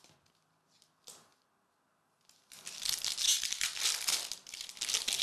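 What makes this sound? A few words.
card pack wrapper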